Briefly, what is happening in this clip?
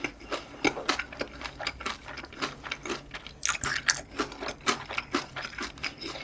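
Close-miked crunchy chewing of a mouthful of bossam wrapped with kimchi: a quick, irregular run of small crisp crunches.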